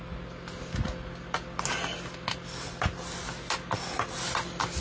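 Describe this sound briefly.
Hands handling and folding cardstock on a craft mat.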